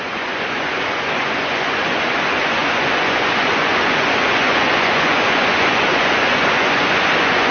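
Heavy rain pouring down in a steady hiss that swells gradually louder over the first few seconds, then holds.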